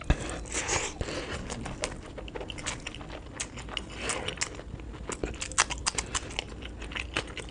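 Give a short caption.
A person eating close to the microphone: steady chewing with wet mouth clicks and crunching bites.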